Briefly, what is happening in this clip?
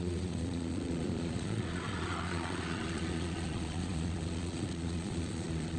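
Car engine heard from inside the cabin while driving in heavy rain, over a steady hiss of rain and tyres on a wet road.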